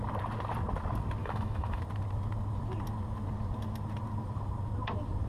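Steady low hum aboard a fishing boat, with irregular light clicks and knocks and two sharper clicks about four and a half seconds in.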